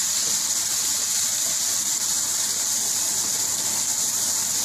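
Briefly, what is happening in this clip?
Sliced onions sizzling in hot vegetable oil in a wok while a wooden spatula stirs them.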